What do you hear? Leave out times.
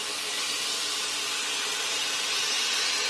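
Compressed-air blast nozzle hissing steadily inside a cabinet as it is played over a 3D-printed metal part, cleaning it after printing.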